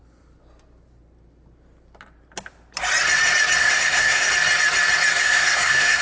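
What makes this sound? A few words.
starter motor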